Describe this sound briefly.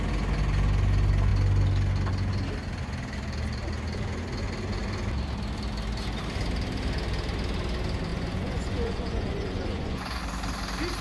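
Street noise: scattered voices over a steady low rumble of traffic and engines.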